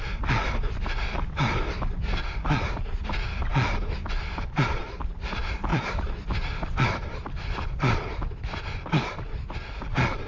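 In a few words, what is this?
running footsteps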